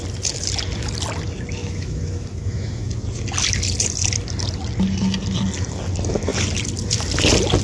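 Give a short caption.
Water sloshing and splashing against an inflatable boat on a river.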